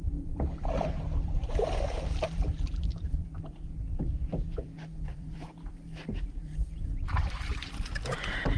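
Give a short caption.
A hooked bass splashing and thrashing at the surface as it is reeled to the boat and swung aboard.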